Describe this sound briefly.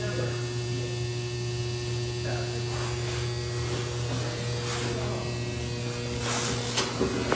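A steady low electrical hum.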